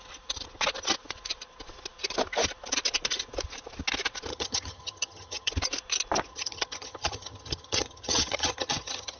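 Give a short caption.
Irregular small clicks, taps and knocks of metal parts being handled as a CNC3018's aluminium extrusion frame is taken apart by hand, with a few sharper knocks along the way.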